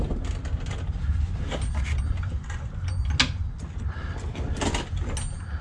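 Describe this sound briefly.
Scattered clicks and light metallic knocks of hands and tools working under a car as a clutch assembly is lifted into place.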